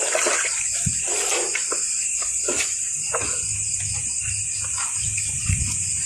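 Night insects, crickets, trilling steadily, with scattered clicks and knocks in the first few seconds; a low droning comes in about three seconds in.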